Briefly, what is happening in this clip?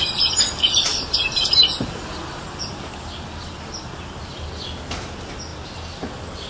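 European goldfinch singing.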